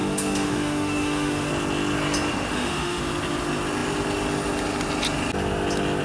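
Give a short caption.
Steady mechanical hum of rooftop air-conditioning units running, its tone stepping a few times. A few light clicks come as bungs are pushed into the compressor's pipe stubs.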